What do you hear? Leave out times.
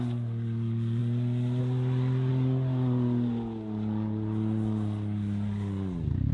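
Smart fortwo's engine held at steady high revs while the car drifts in circles on PVC drift sleeves over its rear tyres, with a hiss from the sliding sleeves underneath.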